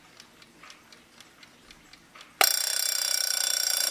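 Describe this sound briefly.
Freshly serviced vintage Kienzle mechanical alarm clock ticking.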